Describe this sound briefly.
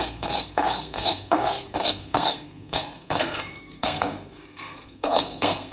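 A metal spatula scraping and clinking against a metal kadai, stirring fenugreek seeds roasting in a little oil.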